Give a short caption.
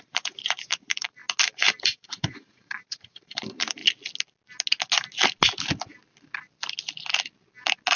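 Foil wrappers of Topps Chrome football card packs crinkling and tearing as they are opened and handled, in repeated crackly bursts.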